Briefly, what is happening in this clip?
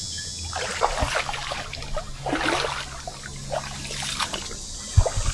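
Footsteps wading through shallow swamp water.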